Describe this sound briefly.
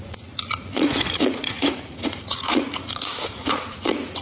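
Ice being bitten and chewed close to the microphone.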